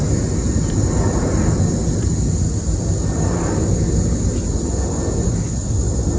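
Jet airliner flying high overhead, a steady, distant low rumble of its engines.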